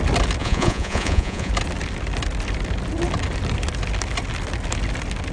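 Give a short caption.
Rain hitting a Jeep's roof and windshield as a dense stream of irregular sharp ticks, heard from inside the cabin, over the steady low rumble of the engine and tyres on a rough, wet dirt track.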